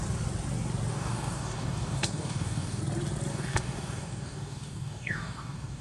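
A steady low rumble of an engine running, with a few sharp clicks and one short whistle falling in pitch about five seconds in.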